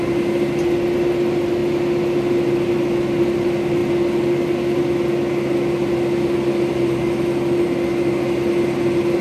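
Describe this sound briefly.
Diesel engine running steadily at idle close by, with a strong unchanging hum at one pitch.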